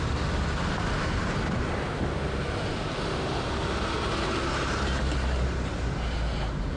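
Small light truck's engine running as it drives slowly past close by, a steady low rumble that is loudest about four and a half seconds in.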